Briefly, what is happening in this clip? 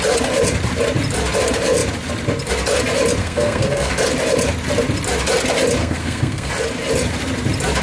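Multihead combination weigher of an Austin 420 vertical form-fill-seal combo bagger running on cookies.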